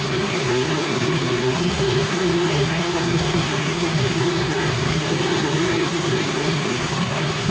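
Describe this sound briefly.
Portable induction cooktop running with a steady hum under the sizzle of chicken pieces frying in a pan.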